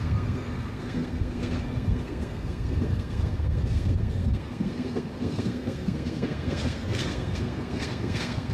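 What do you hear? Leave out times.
An ÖBB Railjet train rolls past with a steady low rumble.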